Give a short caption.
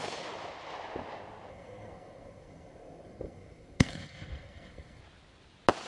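Aerial firework shells bursting.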